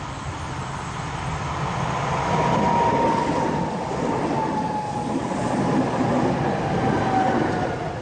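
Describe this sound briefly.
Alstom Citadis Dualis tram-train passing close by on the rails, its running noise swelling with a whine that falls in pitch as it goes past.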